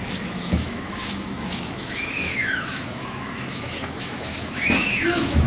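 Eating sounds of a man mixing rice and dal with his fingers on a steel plate and chewing, with small wet mouth clicks. Twice, about one and a half seconds in and again near the end, a bird gives a short chirp that rises and then falls.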